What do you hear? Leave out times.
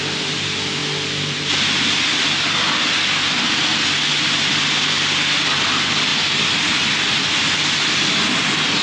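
High-pressure rinse spray from a self-serve car wash wand hitting a pickup's body panels.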